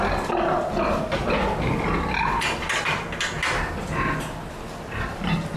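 Several young gilts grunting in a pen, in short, irregular grunts.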